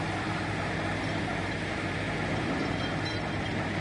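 Truck-mounted DTH (down-the-hole hammer) borewell rig drilling, its engine and air compressor running in a steady, loud mechanical din.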